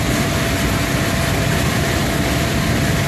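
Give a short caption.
Steady rush of water running through a laboratory open-channel flume, with a faint steady hum under it.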